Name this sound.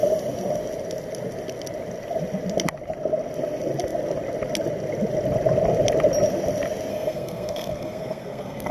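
scuba bubbles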